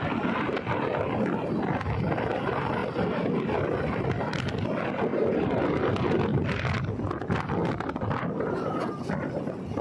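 Royal Enfield Classic 350 single-cylinder motorcycle riding along at road speed: steady engine and road noise under heavy wind buffeting on the microphone.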